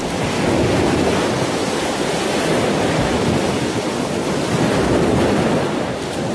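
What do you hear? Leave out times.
Ocean surf.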